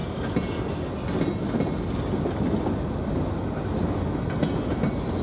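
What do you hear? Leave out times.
Freight train cars (covered hoppers, boxcars and gondolas) rolling steadily past, their wheels clattering over the rail joints in a continuous rumble.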